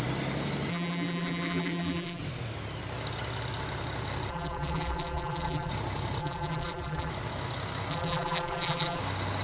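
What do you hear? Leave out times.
1998 Mack E7-300 inline-six diesel engine idling steadily on a test run.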